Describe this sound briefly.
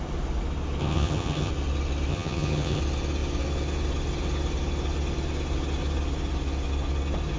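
Freshly rebuilt Mitsubishi 4D55T turbodiesel four-cylinder in a Dodge Raider, heard from inside the cabin while driving.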